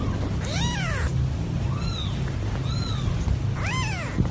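Tiny kitten mewing faintly four times: short, high mews that each rise and fall in pitch. A soft tap near the end.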